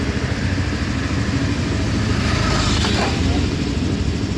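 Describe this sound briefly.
An engine running steadily, a low even rumble.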